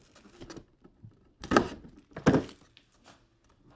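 A cardboard collectibles box being handled on a table: faint rustles, then two short, sharp scuffs a little under a second apart near the middle.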